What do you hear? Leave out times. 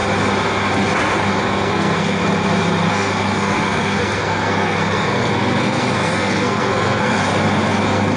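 Steady hum and drone of commercial bakery machinery, with three short sharp knocks spread through it.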